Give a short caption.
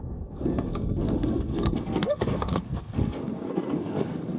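Wind buffeting the camera's microphones.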